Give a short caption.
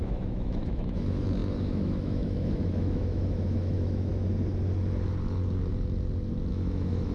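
Yamaha Sniper 155's single-cylinder four-stroke engine running steadily at cruising speed.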